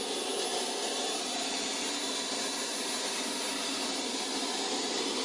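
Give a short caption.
Model gas-turbine jet engine in an RC F-105 Thunderchief running steadily at idle, about 35,000 rpm: a loud, even rush with a thin high whine on top.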